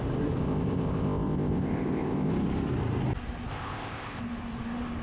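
Motor vehicle engine running close by in road traffic, a loud low drone that rises slightly in pitch. It cuts off abruptly about three seconds in, giving way to quieter wind and road noise with a faint steady hum.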